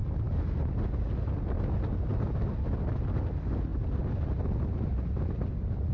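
Loud, steady wind buffeting the microphone, a low rumble with no breaks.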